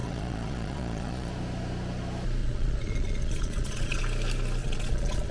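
Elderberry tea poured from a saucepan through a mesh strainer into a French press, starting a little under two and a half seconds in, over a steady low hum.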